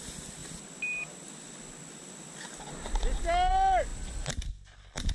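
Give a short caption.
Three shotgun shots fired at a pheasant.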